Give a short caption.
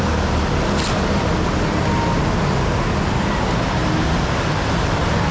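Steady traffic noise from a busy city road: a continuous low rumble of cars, jeepneys and motorcycles passing.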